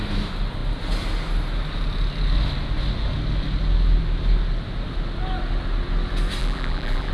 桃米里, Puli Township - At the junction
At the junction, Traffic Sound, Birdsong
Nantou County, Puli Township, 桃米巷, 29 April